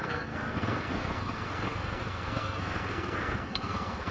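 Honda XRE300's single-cylinder four-stroke engine running steadily at low speed while the bike is ridden slowly.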